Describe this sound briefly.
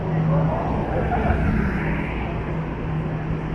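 City street ambience: car traffic passing and passersby talking, over a steady low hum.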